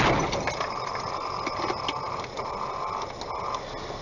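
Car collision: a loud impact right at the start, then engine and road noise with a steady high tone that stops and restarts twice.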